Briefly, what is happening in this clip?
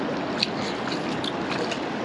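Shallow ocean surf washing steadily up the beach, a continuous rushing hiss of water.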